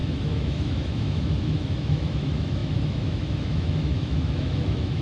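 Steady low rumble and hiss of running noise inside the passenger cabin of an E 32000 electric commuter trainset.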